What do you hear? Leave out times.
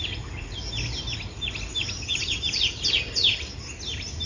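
Birds chirping in quick runs of short, high notes.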